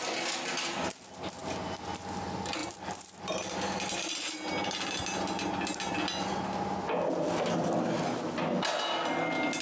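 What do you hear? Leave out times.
Steel chain rattling and metal clanking against a steel forklift work basket and the fork carriage as the basket is secured to the forks, with many irregular knocks and clinks.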